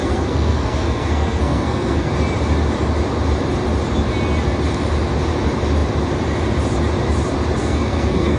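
Steady rumble of an Irish Rail 2800 Class diesel railcar running along the track, heard from inside the passenger car: wheels on rail and underfloor engine noise.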